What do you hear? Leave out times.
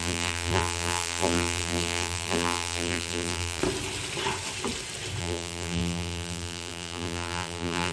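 Popcorn kernels sizzling in hot oil in a nonstick pan as they are stirred with a wooden spatula.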